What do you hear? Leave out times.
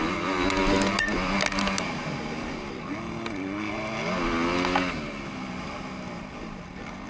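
Honda CRF250R's single-cylinder four-stroke engine, heard from on board, revving up and down again and again as the dirt bike is ridden hard around a motocross track. Several sharp knocks cut in along the way.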